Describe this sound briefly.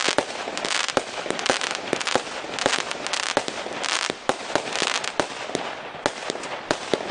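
A 200-shot, 20 mm consumer fireworks battery (cake) firing in quick succession: sharp reports of shots and bursting effects, one after another.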